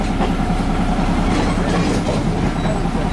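Narrow-gauge train running with a steady low rumble.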